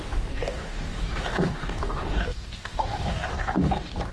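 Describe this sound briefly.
Canoe paddle strokes in calm lake water.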